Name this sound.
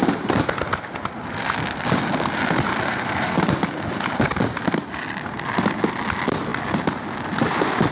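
fireworks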